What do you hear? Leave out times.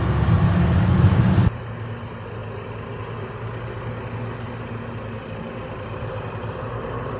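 Scania R560 V8 diesel truck pulling away and accelerating, its engine note rising and falling as it gathers speed.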